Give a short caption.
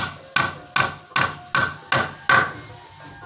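Hammer striking a plywood sofa frame.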